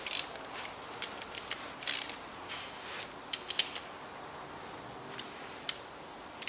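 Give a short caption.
Scattered sharp metallic clicks and light taps, some in short runs, from a hand wrench working the bolts as the clutch release bearing guide sleeve is fitted into the bellhousing of a Chevrolet Lanos five-speed manual gearbox.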